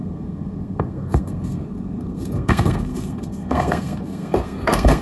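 Hands handling the keyboard box and its contents: scattered light clicks and rustling of packaging, getting busier about halfway through.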